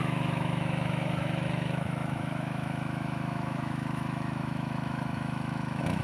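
Power weeder's Honda GX200 single-cylinder four-stroke petrol engine running steadily while its rotary tines till dry soil, its note dropping just at the start and then holding even.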